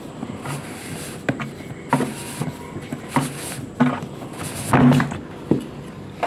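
Irregular plastic clicks and knocks as a colour laser toner cartridge is handled and its roller turned by the drive gear. The loudest knock comes about five seconds in.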